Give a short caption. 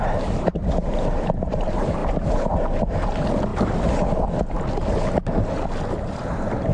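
Wind buffeting the microphone over the slosh of water and waves around a small boat heading out through the surf.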